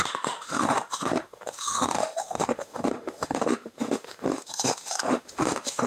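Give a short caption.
A person biting and chewing hard ice.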